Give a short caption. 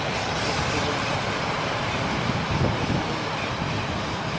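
Passenger coaches of a heritage excursion train rolling past at speed.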